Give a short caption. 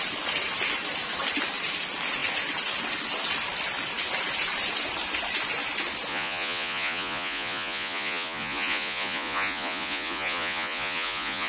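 Heavy rain pouring down, with runoff streaming off a corrugated roof and splashing onto the ground: a steady, dense rush of water.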